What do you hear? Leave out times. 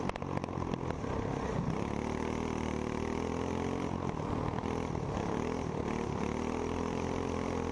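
Single-cylinder box stock go-kart engine at racing speed, heard from the driver's seat.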